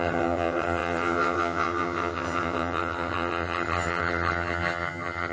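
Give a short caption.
Steampunk pram built as a miniature steam locomotive, pushed over brick paving: a steady mechanical rumble with fine rapid clatter from its spoked wheels and gear work, and a few louder knocks.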